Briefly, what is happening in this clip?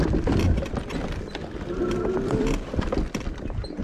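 Mountain bike ridden over a rough, rooty trail: the bike rattles and clatters over bumps, with wind buffeting the microphone. A short rising whine comes through a few times.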